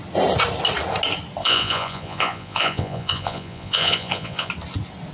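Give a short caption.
A table knife scraping mashed avocado across dry whole-grain toast and clinking against a glass bowl as it scoops more. The scrapes and clinks come in short, uneven runs throughout.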